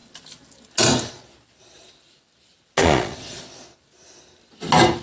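Metal ladle scooping stewed cabbage and pork in a pan: three short knocks and scrapes, about half a second in, about two and a half seconds in, and near the end.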